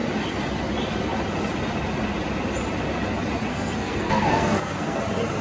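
Steady machine-shop machinery noise with a constant low hum, rising briefly louder about four seconds in.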